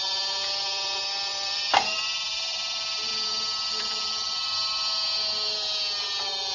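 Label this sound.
toy motor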